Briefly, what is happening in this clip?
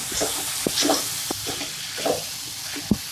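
Green beans, tomatoes and ground spices sizzling in a non-stick kadai as a spatula stirs them through and scrapes across the pan.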